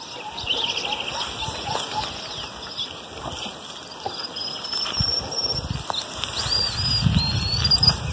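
Wild birds calling in open country: a short rapid trill repeated a few times, then whistled notes that slide up and down. Low rumbling near the end.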